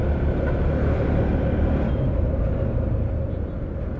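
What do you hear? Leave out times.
Motorcycle engine running at road speed, with wind rush over the rider's microphone.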